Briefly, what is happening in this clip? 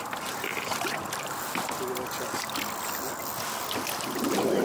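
Choppy river water sloshing and splashing against the side of a fishing boat while a large sturgeon is handled at the surface, with wind on the microphone.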